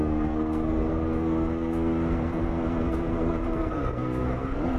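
Motorcycle engine and exhaust running steadily under way, heard from the rider's position with wind rumble on the microphone. The engine note sinks slowly, drops briefly about four seconds in as the throttle eases, then picks up again.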